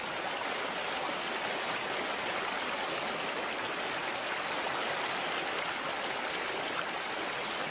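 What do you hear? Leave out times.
Small waterfall pouring over rocks into a shallow stream: a steady, unbroken splashing rush of water.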